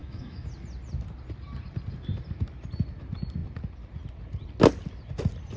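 A horse's hooves beating in a steady jog on soft arena sand. Four sharp knocks come in quick succession about four and a half seconds in.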